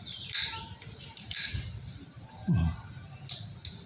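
Sharp metal clicks from a rebuilt Nissin rear brake master cylinder as its pushrod is pressed in and released by hand: four clicks, the last two close together. There is a short low thud near the middle.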